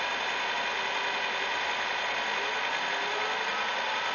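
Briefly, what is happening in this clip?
Old milling machine running steadily while its cutter mills a steel part, a constant machine drone with a few faint rising and falling whistles.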